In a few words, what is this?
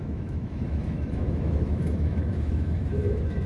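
freight train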